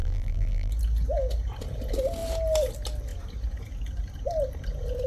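A dove cooing twice: each coo is a short rising-and-falling note followed by a longer held note that drops away at the end. A few faint clicks are heard under it.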